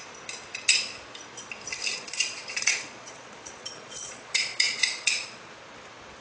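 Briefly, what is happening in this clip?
A ring of small metal keys and a steel padlock jingling and clinking as they are handled, with the keys set down on a tile floor.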